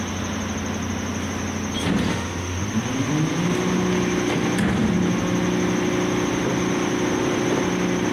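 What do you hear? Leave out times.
Garbage truck with a McNeilus rear-loader body.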